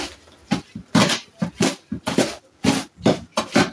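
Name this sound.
stirring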